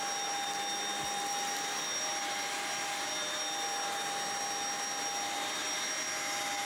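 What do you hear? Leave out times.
Stick vacuum cleaner running steadily over a rug, a steady high whine over the rush of the suction.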